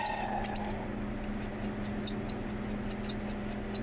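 Felt-tip marker scribbling on a paper challenge card, colouring in the printed circles with quick back-and-forth strokes, several a second.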